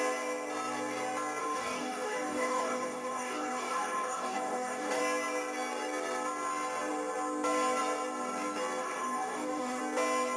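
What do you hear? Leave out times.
The five bronze bells of Saint-Pierre Cathedral's south tower swinging in full peal, heard from inside the belfry: overlapping strokes keep up a dense, continuous wash of ringing tones.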